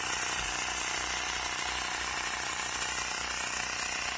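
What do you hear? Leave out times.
Xiaomi Mi portable electric tyre inflator running steadily as it pumps air into a car tyre, nearing its preset 32 PSI cut-off.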